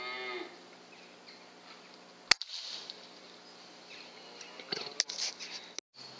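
A single sharp report from a Weihrauch HW100 .177 PCP air rifle firing once, about two and a half seconds in. A short pitched animal call comes right at the start.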